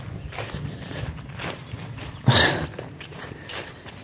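Soft footsteps through wet grass, a few uneven steps about a second apart, the loudest a little past halfway.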